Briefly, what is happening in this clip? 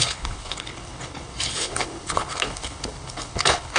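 Kami origami paper crinkling and crackling as fingers round, bend and pinch a folded paper face into shape, in irregular small crackles.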